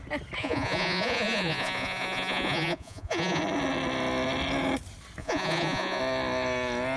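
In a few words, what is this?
llama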